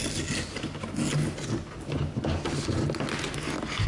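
Plastic toy packaging being opened and handled: a run of irregular crinkles, clicks and scrapes as a clear plastic storage case comes out of its box, with a dull thump near the end.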